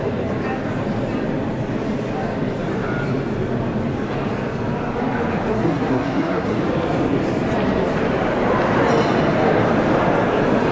knight's hall, Brežice castle, Slovenia - voices
Slovenija, European Union, 22 June 2013